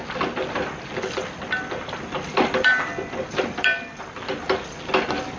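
A spatula stirring and scraping sliced onions and green masala paste in a metal kadai, with a few sharp clinks against the pan that ring briefly.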